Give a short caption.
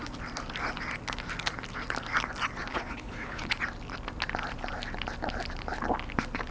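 A Chihuahua gnawing and crunching a crispy air-dried duck knee-joint treat, with a steady run of irregular crackling crunches.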